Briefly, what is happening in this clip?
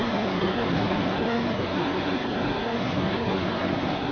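Steady rush of fast-flowing turbulent white water.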